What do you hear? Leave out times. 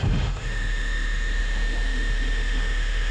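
Self-deploying bow-mount electric trolling motor lowering itself into the water.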